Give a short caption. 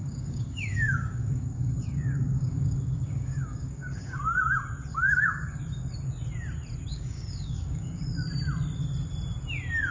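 Several birds calling in the early-morning chorus.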